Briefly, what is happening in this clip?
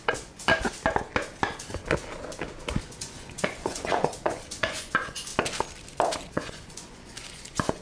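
Wooden spoon knocking and scraping against bowls as melted chocolate is scraped out and stirred into cornflakes in a ceramic mixing bowl. It makes an irregular run of clicks, knocks and scrapes.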